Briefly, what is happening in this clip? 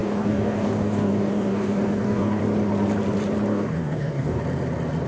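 Motorboat engine running steadily under wind and water noise.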